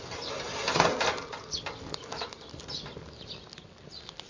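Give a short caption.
Twig fire burning in a small portable grill, crackling with scattered sharp pops and snaps.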